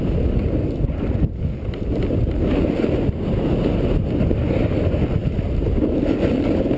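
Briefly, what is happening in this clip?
Steady wind rush on the microphone during a fast downhill run on a groomed slope, mixed with the hiss and scrape of sliding on packed snow.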